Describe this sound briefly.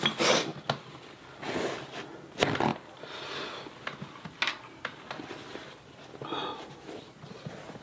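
Close-miked eating sounds: chewing and wet mouth smacks in short irregular bursts.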